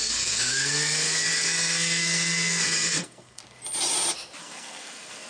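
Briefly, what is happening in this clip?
Aldi Workzone 18V cordless drill, fitted with a replacement RS550 motor, running free with its new keyless chuck.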